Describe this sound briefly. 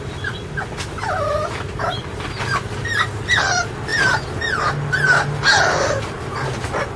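Puppy whimpering and whining over and over: a string of short, high-pitched cries, many sliding down in pitch.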